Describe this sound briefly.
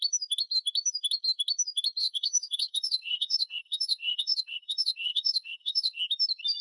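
Goldfinch × canary hybrid singing.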